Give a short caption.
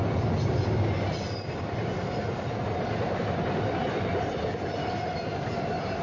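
Norfolk Southern intermodal freight cars rolling past loaded with containers and highway trailers: a steady loud rumble and rattle of wheels on rail, with a continuous squealing tone from the wheels and scattered rail clicks.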